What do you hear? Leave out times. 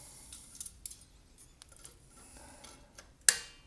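Pliers clicking and scraping on the steel spring and linkage of a motorcycle's front prop stand: a few sharp metallic clicks.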